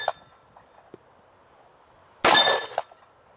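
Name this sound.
pistol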